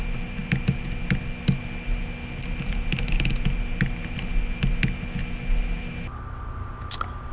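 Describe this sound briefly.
Typing on a computer keyboard: irregular runs of keystrokes with short pauses between them.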